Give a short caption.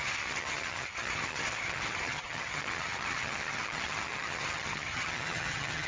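Steady rushing of muddy flash-flood water flowing across a road, mixed with heavy rain.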